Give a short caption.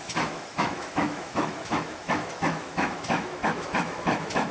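GWR 57xx pannier tank locomotive hissing steam at a standstill.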